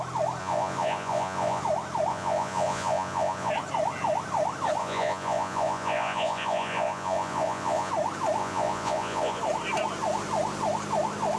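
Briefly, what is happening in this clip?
Fire engine siren sounding a fast yelp.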